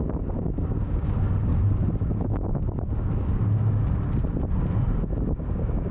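Wind buffeting the microphone: a loud, continuous low rumble that flutters with the gusts.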